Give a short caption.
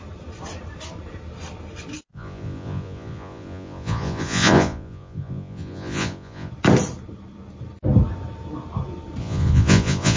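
Kitchen handling sounds.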